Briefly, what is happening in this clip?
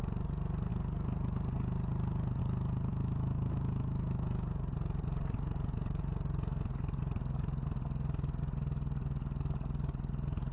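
2021 Husqvarna 701 Supermoto's single-cylinder engine running through a Wings aftermarket exhaust while riding, heard from on the bike.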